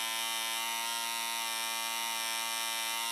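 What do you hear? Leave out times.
Small model diesel engine with a newly made piston, driving a propeller.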